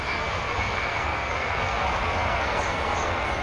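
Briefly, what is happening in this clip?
Jet engines of a four-engined Boeing 747 during its landing roll-out, running as a steady noise with a deep rumble underneath and a thin, steady high whine over it.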